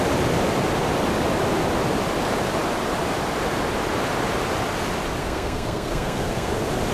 Sound of the waves, In the beach
Zoom H6 MS+ Rode NT4